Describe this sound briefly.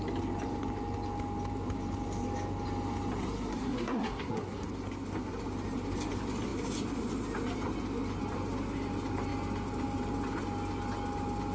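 JCB 3DX Xtra backhoe loader's diesel engine running steadily under load while the backhoe digs.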